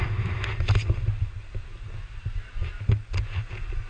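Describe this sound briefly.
Loud low rumble from wind buffeting and handling on a head-mounted GoPro's microphone, with scattered knocks as the camera is jostled.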